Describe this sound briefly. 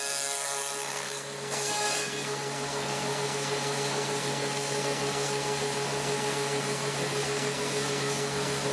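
Table saw with a dado stack running steadily.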